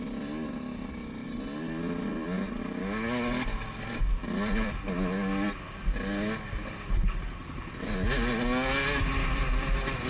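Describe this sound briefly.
Yamaha YZ125's two-stroke single-cylinder engine under riding load, its pitch rising and falling many times as the throttle is opened and closed through the track.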